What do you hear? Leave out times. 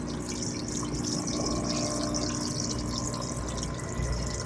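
Aquarium air stone bubbling steadily, a constant fizz of small bubbles popping at the water surface, with a faint steady hum underneath.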